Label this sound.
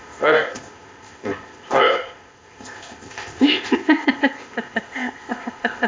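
dog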